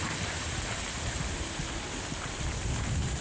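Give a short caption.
A horse's hooves giving dull, irregular thuds on the soft sand and dirt footing of an arena as the mare moves through an obstacle course.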